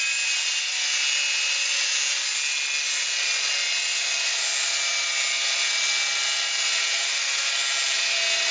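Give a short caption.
Electric angle grinder running with a sanding disc pressed against wood, sanding the edge of a wooden panel.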